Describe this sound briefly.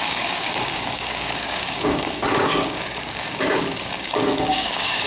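Eggs sizzling in a cast-iron skillet on a propane camp stove.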